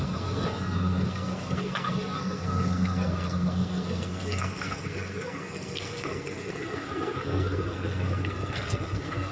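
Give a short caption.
Two-wheeled hand carts loaded with sacks rolling over a wet, muddy road, with scattered small clicks and creaks from the carts, over a low steady hum.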